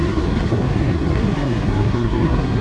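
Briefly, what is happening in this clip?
Yamaha YZF-R3's 321 cc parallel-twin engine running hard under acceleration, with wind noise on the microphone.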